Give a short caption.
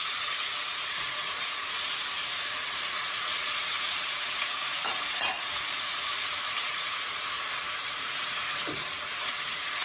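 Beef and diced onion sizzling steadily as they fry in oil in a pot, stirred with a spatula. A few short knocks of the spatula against the pot.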